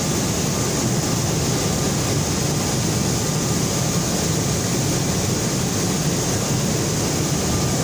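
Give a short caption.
Mario Costa fabric brushing machine running: a loud, steady mechanical drone with a faint high whine in it.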